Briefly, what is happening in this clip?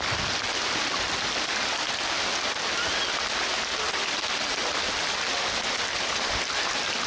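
Steady rain falling on a forest and its wet ground.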